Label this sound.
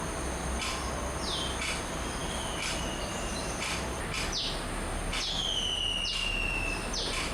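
bird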